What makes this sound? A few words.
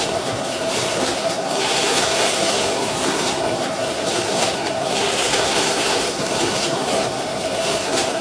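breadcrumbs rustling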